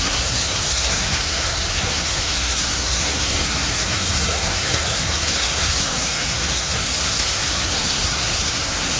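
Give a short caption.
Steady hiss and low rumble of open-air ambience, with faint, indistinct voices of a group of people talking.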